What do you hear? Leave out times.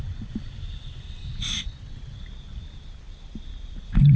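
Scuba diver breathing underwater through an open-circuit regulator: four breaths, each a burst of exhaled bubbles bubbling and gurgling with a short hiss from the regulator.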